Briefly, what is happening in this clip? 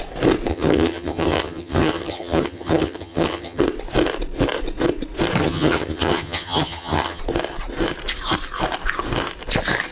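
Close-miked biting and crunching of hard frozen ice: a chunk is bitten off and chewed, giving a continuous, irregular crackle of shattering ice in the mouth.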